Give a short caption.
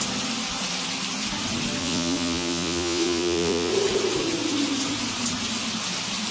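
Steady rain, with a low tone that slowly rises and falls in pitch beneath it.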